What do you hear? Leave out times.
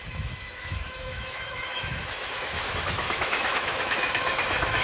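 A train rolling past at speed.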